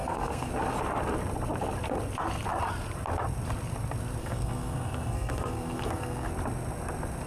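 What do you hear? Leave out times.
Model Macchi M.33 flying boat's motor droning steadily as it taxis on the water, heard from on board.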